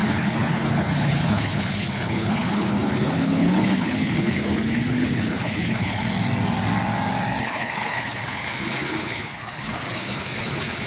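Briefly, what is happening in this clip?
Several demolition derby cars' engines running and revving, their pitch rising and falling over and over as the cars accelerate and slide through deep mud.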